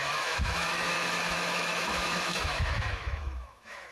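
Handheld heat gun blowing hot air, its fan motor spinning up at the start and then running with a steady hum under an airy rush. It is switched off about three and a half seconds in and its noise dies away. A single thump comes about half a second in.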